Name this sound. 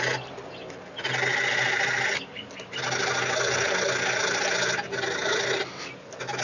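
hand file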